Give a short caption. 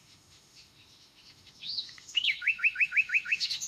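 Common nightingale singing.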